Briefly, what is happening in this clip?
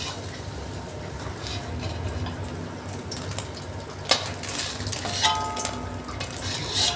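Metal spatula scraping and clinking against a thin metal wok as scrambled egg is scooped out, with a few sharp clicks. The oil left in the pan sizzles faintly underneath.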